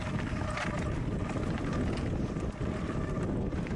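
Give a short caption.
Mountain bike descending a bumpy dirt and gravel trail, heard from the bike: wind buffeting the microphone and tyres rumbling over the ground, with frequent clicks and rattles from the bike and loose stones over the bumps.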